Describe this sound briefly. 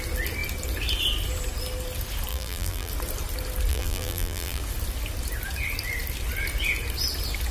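Running water, a steady rushing with a deep rumble.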